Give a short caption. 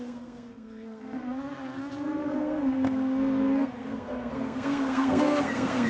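Škoda Fabia MK1 STC-1600 rallycross car racing hard, its 1.6-litre engine revving up and falling back again and again through gear changes and corners.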